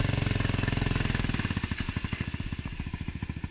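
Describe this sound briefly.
Off-road quad (ATV) engine close by.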